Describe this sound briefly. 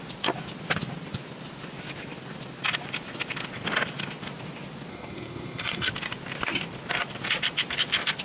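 Gloved hands handling and rubbing a Harley-Davidson Sportster's stock muffler: irregular scrapes, rubs and sharp light clicks, some coming in quick clusters.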